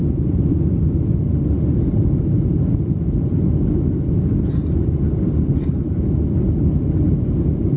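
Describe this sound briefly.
Steady low roar of engine and airflow noise inside the passenger cabin of a Boeing 737-700 in flight, heard from a window seat by the wing. A couple of faint clicks can be heard in the cabin.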